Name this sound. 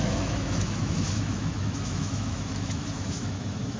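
vehicle engine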